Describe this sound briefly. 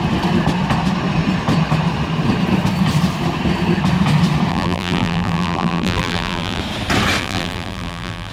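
Siemens Avanto tram-train passing close by.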